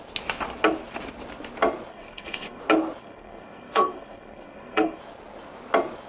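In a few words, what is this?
clock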